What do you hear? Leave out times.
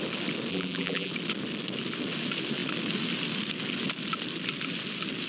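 Steady heavy rain falling on open ground and puddles, a continuous loud hiss of drops.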